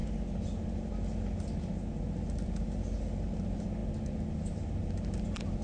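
Steady low rumble of a moving boat: engine drone mixed with the rush of water churning along the hull.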